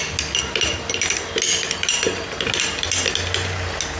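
Metal spoon stirring a thick paste of curd and crushed vitamin C capsules in a small glass bowl: irregular clinks and scrapes of the spoon against the glass, a few a second.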